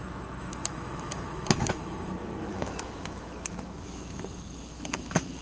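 About a dozen short, sharp clicks and light knocks, scattered irregularly, over a steady hiss with a faint high whine.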